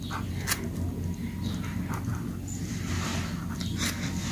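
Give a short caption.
Pen scratching faintly on paper in short, separate strokes as numbers are written by hand, over a low steady hum.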